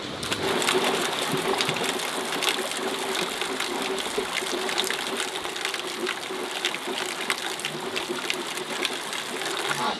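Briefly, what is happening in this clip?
Domestic geese and ducks calling in a farmyard.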